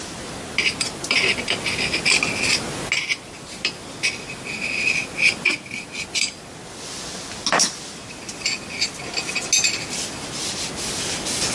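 A small metal pick tool scraping and clicking against a turbocharger cartridge as a sealing ring is worked into its groove: two stretches of thin, high metal-on-metal scraping, scattered light clicks, and one sharp click about seven and a half seconds in.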